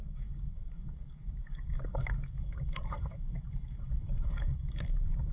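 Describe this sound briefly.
Muffled underwater rumble picked up by a camera held below the sea surface, with a few sharp clicks and knocks scattered through it.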